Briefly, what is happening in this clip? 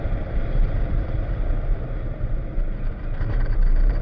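Porsche 944's naturally aspirated inline-four engine pulling hard, heard from inside the cabin over loud wind and road noise. The engine note climbs several times and drops back as the car accelerates and shifts.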